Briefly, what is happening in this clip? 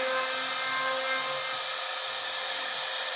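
CNC router spindle running a profile bit along the edge of a wooden frame piece: a steady machine whine with cutting noise.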